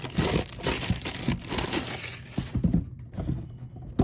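Hard clear plastic Funko Pop protector case being handled: plastic crackling and scraping, dying down after about three seconds, then one sharp click near the end.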